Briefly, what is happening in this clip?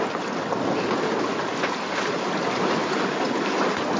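Water rushing and trickling past a sailboat's hull as it moves through the sea, a steady hiss with no break.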